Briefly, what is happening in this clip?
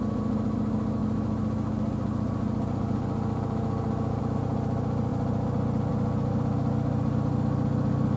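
Samsung WW90K5410UW digital-inverter washing machine spinning its drum at speed.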